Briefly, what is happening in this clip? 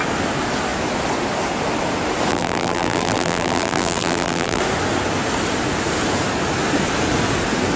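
Tsunami floodwater rushing and churning, a steady noise of water with no break.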